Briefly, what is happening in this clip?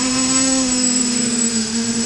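Quadcopter's electric motors and propellers running, heard from its onboard camera: a steady buzzing hum whose pitch lifts briefly a few times as the throttle changes, with a thin high-pitched whine throughout.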